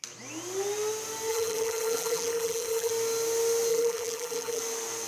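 Vacuum cleaner switched on: its motor whine rises in pitch as it spins up just after the start, then runs steadily with a loud hiss.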